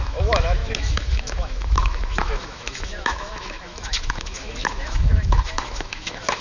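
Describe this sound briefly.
Pickleball paddles striking a plastic ball during doubles play.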